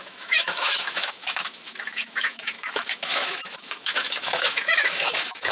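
Packing tape on a large cardboard box being slit with a blade and the cardboard flaps pulled open: a quick run of scrapes, crackles and cardboard rustling.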